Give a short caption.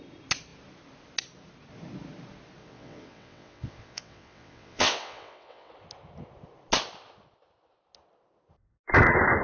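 Beretta 92G pistol being fired one-handed, about five shots at uneven intervals.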